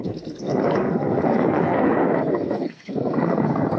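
Wind rushing over the microphone of a camera riding in a moving vehicle, a loud, steady roar that dips briefly just before the three-second mark. A quick run of high chirps sounds in the first second.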